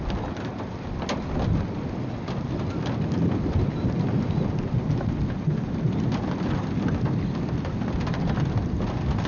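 Rain falling on a car, with many sharp drop ticks over a steady low rumble.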